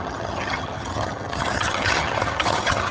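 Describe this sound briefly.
Hockey skate blades scraping and gliding on rink ice.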